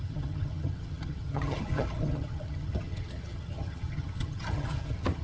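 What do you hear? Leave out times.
Wind buffeting the microphone as a steady low rumble.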